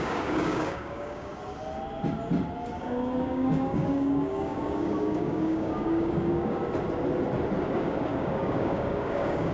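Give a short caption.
Inside a Keisei 3700-series commuter train car: the traction motors' whine, in several tones, rises slowly in pitch as the train accelerates, over steady running rumble and the clack of wheels over rail joints.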